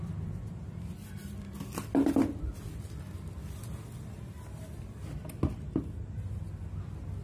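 Gloved hands handling a plastic flowerpot and potting soil: a quick cluster of three sharp knocks about two seconds in, then two clicks a little before six seconds, over a steady low hum.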